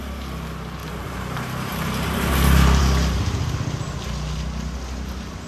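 A motor vehicle passing close by with its engine running: the sound grows to a peak about two and a half seconds in, then fades away.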